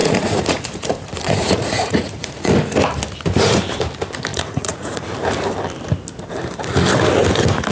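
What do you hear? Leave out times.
Knife cutting the packing tape on a cardboard parcel.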